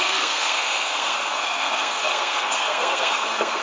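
Small motorboat underway: a steady rushing noise of engine, wind and water wash blended together, with no clear engine note standing out.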